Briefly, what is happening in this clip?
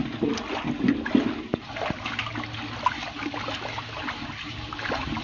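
A hand stirring paddy seed in salt water in a metal basin for seed treatment: steady swishing and sloshing of water, with many small clicks from the grains.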